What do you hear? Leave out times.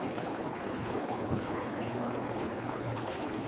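Wind blowing over the microphone above a steady wash of small waves on open harbour water.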